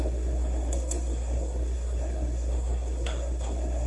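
A few faint, sharp clicks over a steady low hum: a measuring tool being set against the rear brake shoes to gauge lining thickness.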